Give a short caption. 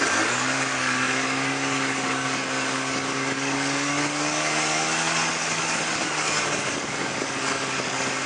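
Snowmobile engine running steadily under way, heard up close.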